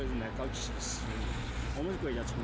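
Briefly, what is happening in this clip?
A man speaking Chinese in conversation, in short phrases, over a steady low rumble.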